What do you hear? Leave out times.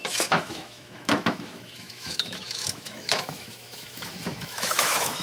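A hooked striped bass thrashing and splashing at the surface beside a boat.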